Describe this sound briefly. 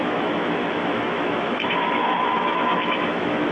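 Steady hiss of the open air-to-ground radio link from the Soyuz crew cabin, with no one talking.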